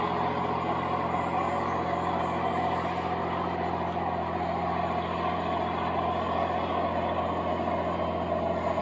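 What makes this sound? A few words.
boat engine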